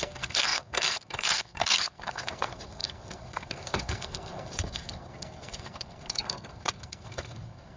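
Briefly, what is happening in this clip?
Metal hand tools clinking and rattling in scattered bursts of sharp clicks, as if tools are being picked up and handled.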